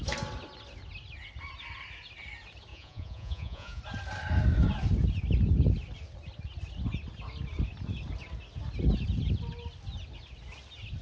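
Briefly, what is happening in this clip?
A flock of young chicks peeping constantly in short, high chirps as they peck feed from a dish, with a few longer, lower chicken calls.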